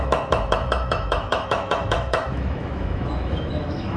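Rapid light hammer blows, about five a second, ringing metallically on a driver that presses a crankshaft bearing into a Royal Enfield Bullet engine's crankcase half. The tapping stops about two and a half seconds in.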